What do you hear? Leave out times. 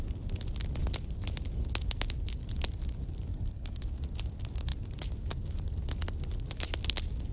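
Small campfire of sticks and twigs crackling.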